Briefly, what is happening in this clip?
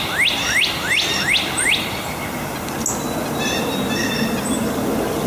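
Northern cardinal singing.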